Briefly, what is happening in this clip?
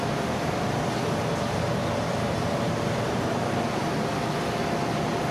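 Steady rushing air noise of a commercial kitchen's ventilation, with a faint steady hum running through it.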